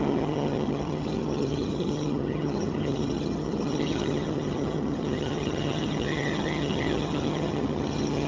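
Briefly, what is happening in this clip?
Steady noise of ocean surf breaking on a sand beach, mixed with wind on the microphone.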